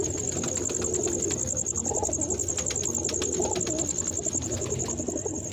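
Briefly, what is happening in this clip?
Domestic pigeons cooing over and over in a cage, with a steady high-pitched whine behind them.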